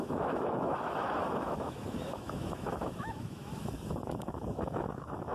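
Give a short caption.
Ocean surf breaking and washing up the sand, rising and falling in surges, with wind buffeting the microphone.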